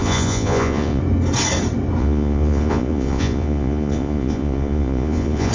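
A few short light clinks or knocks, the loudest about one and a half seconds in and another near the end, over a steady low hum.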